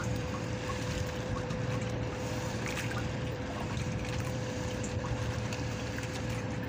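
Fishing net being hauled by hand into an outrigger boat: scattered drips, small splashes and light knocks of net against the hull, over a steady low hum.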